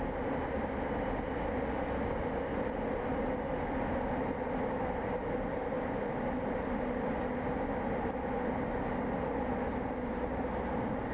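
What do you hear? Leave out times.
The running sound of a Tokyo Waterfront Area Rapid Transit 70-000 series electric train car still fitted with its original, unrenewed inverter equipment, heard from inside the car. The train runs at steady speed, giving a continuous loud rolling noise with several steady hums underneath.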